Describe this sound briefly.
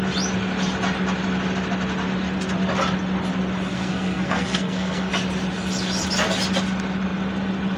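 Excavator's engine and hydraulics running steadily, heard from inside the cab, with a constant low hum and a few faint clicks and scrapes. The breaker hammer is not pounding.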